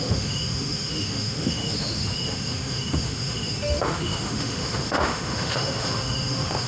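Night insects chirping steadily: a continuous high trill with a second, pulsing chirp repeating about two to three times a second. A few short clicks and knocks come over it, the loudest about five seconds in.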